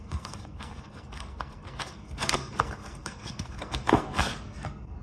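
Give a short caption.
Paper leaflets and cards from a smartphone box rustling, sliding and being shuffled by hand, with scattered light taps and knocks of card and plastic against the box.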